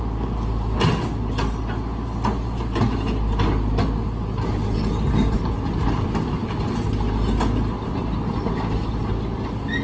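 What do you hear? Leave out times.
Caterpillar excavator's diesel engine running steadily, with scattered sharp clanks and knocks from the machine at work.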